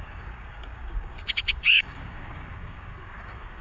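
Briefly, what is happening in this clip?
Eastern bluebird calling.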